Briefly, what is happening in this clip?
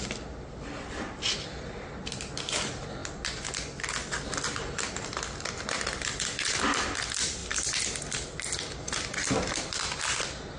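Hands handling the small parts and packaging of a solar car kit.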